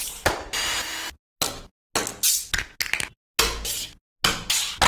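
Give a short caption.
Small hard plastic toy parts being handled, set down and clicked together: sharp taps, clicks and light knocks in short bursts, each cut off by a sudden silence.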